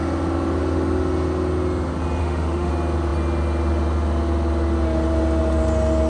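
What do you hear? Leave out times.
Cat 306 mini excavator's diesel engine running under hydraulic load, heard from inside the cab as the boom and bucket are worked.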